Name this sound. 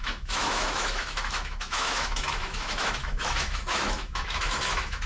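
movement noise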